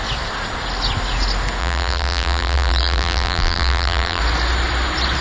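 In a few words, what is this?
bird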